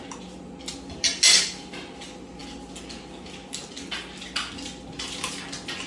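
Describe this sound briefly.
Spoon and fork clinking and scraping on a ceramic plate as food is scooped up.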